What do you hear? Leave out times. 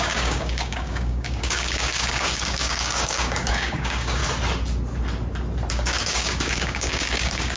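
A blind-box toy's packaging being opened by hand: a foil bag and a thin cardboard box crinkling and rustling in irregular spells, with short pauses between them.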